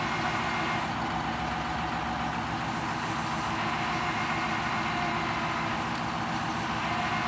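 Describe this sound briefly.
Ford crane truck's engine running steadily to drive its National boom crane, with a higher whine that comes in and drops away several times as the crane controls are worked.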